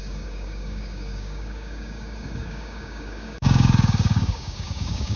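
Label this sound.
truck engine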